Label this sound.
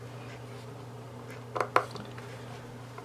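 screwdriver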